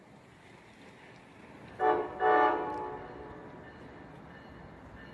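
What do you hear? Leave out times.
Approaching passenger train sounding its horn.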